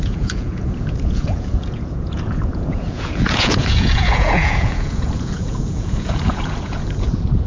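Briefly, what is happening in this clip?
Wind buffeting an action-camera microphone on an open shoreline, a steady low rumble that rises and falls.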